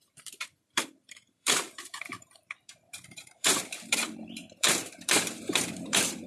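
Dry bamboo twigs and stems cracking and snapping in an irregular run of sharp clicks as they are pulled and broken by hand. From about three and a half seconds in, a low steady hum sets in underneath.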